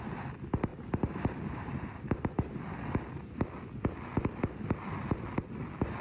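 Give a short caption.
Fireworks going off in a dense, continuous string of sharp pops and crackles that begins abruptly and never lets up.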